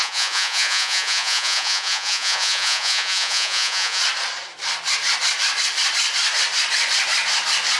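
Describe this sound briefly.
Hand sanding with a sanding block on a hardwood trailing edge.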